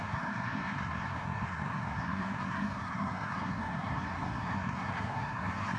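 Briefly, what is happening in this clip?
Cat D6H LGP bulldozer's six-cylinder diesel engine running, growing steadily louder as the machine approaches.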